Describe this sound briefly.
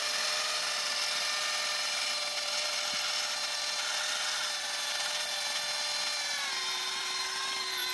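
Hand-held plastic extrusion welder running steadily: a loud motor whine with several tones whose pitch drifts slightly as it lays a plastic weld bead along a geomembrane seam.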